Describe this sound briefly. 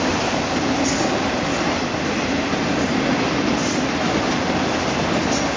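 Freight train of enclosed autorack cars rolling past: a steady rumble of steel wheels on rail. Brief high wheel squeaks come now and then.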